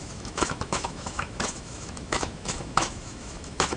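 A deck of tarot cards being handled and shuffled by hand: faint, irregular soft clicks and flicks.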